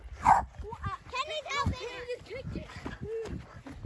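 A dog barking and yipping in short calls, mixed with children's shouts.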